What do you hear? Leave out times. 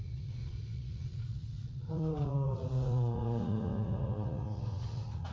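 A long, drawn-out vocal "ahh" sigh with a slowly falling pitch as deep massage pressure is held on the hip.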